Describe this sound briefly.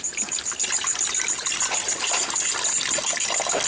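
Water pouring steadily from a split-bamboo spout and splashing over hands washing something in the flow.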